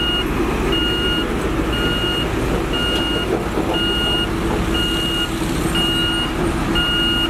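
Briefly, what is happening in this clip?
Reversing alarm of a single-drum soil compactor roller beeping at an even pace over the steady drone of its diesel engine.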